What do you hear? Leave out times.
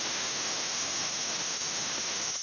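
Pressure cooker whistle.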